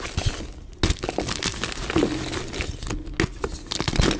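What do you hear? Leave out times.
Fresh plain white gym chalk blocks crushed and crumbled by hand in a bowl of loose chalk powder: soft, dense powdery crunching broken by frequent sharp snaps as pieces crack apart.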